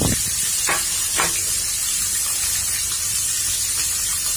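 Fish frying in oil in a pan, a steady sizzle, the fish starting to turn crisp. A heavy thump at the start and two sharp knocks about a second in, from pot and cutting board being handled on the counter.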